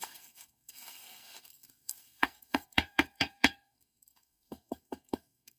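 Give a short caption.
Mason's trowel tapping bricks down into wet cement mortar.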